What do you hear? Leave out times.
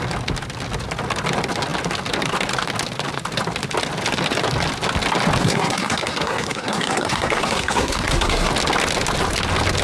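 Rain pattering on a car's windshield and roof as heard from inside the cabin, a dense crackle of drops.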